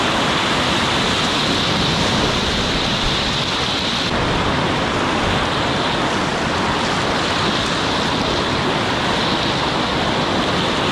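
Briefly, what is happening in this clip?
Whitewater rapid rushing loudly and continuously, an even wash of water noise.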